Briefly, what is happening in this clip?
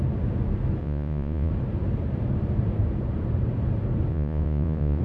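Steady road and tyre noise from a car cruising at highway speed, heard inside the cabin: a constant low rumble with some hiss above it, unchanging throughout.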